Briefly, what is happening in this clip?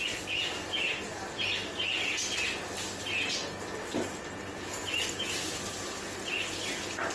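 Garden hose with a spray nozzle spraying water onto a car's body, a steady hiss and splash.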